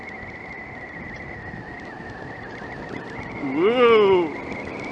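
Adventure motorcycle riding along a rough dirt track: steady riding noise with a thin, steady high whine. About four seconds in comes a brief loud sound that rises and then falls in pitch.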